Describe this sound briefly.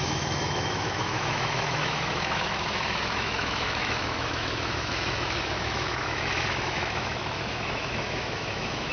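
Class 37 diesel locomotive passing close.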